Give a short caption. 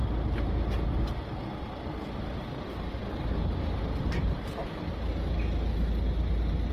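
Steady heavy-vehicle engine noise.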